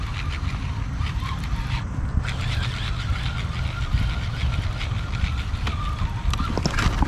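Baitcasting reel being cranked on a steady retrieve, a faint even whir from its gears, over a low rumble of wind on the microphone.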